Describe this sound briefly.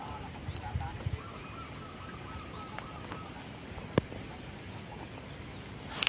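Rural outdoor ambience: a steady high-pitched insect drone with faint bird calls.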